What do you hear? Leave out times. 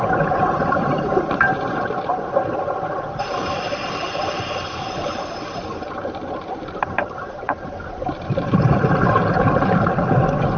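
Open-circuit scuba regulator breathing underwater: three slow breaths, each a swelling rush of exhaled bubbles and a hiss of the regulator, with a few sharp clicks of dive gear.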